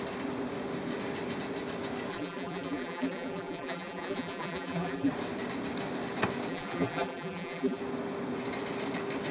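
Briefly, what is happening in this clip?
A steady mechanical hum at an unchanging level, with a few faint clicks now and then.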